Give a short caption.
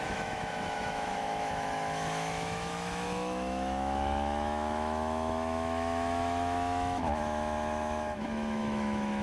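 2015 Yamaha R1's crossplane inline-four engine running under way, picked up by a microphone mounted on the bike.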